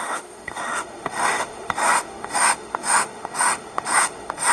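The side of a chisel scraping the old finish off the beech tote of a Stanley Bailey No. 5 hand plane, in about a dozen short rasping strokes that quicken toward the end.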